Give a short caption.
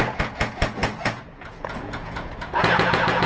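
Airsoft electric guns firing on full auto.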